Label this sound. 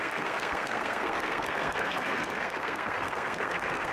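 applause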